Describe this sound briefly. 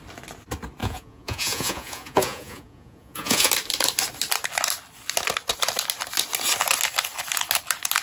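Thin clear plastic bags crinkling and crackling as hands handle them.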